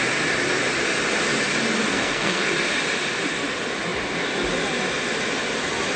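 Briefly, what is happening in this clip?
Steady hiss of steam venting from Great Western Castle-class 4-6-0 steam locomotives standing in steam.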